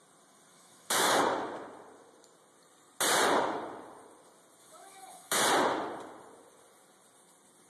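Three shots from a Heckler & Koch HK45 .45 ACP pistol, roughly two seconds apart, each a sharp bang that rings on and fades over about a second in an indoor range.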